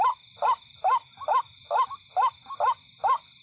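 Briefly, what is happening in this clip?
White-breasted waterhen calling.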